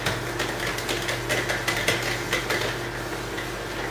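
Handheld whiteboard eraser wiping across a whiteboard: irregular short rubbing strokes and light knocks, thinning out in the last second, over a faint steady hum.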